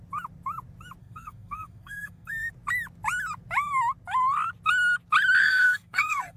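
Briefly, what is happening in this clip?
Newborn pinscher puppy crying.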